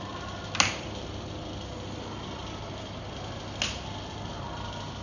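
Two sharp clicks about three seconds apart, over a steady low hum.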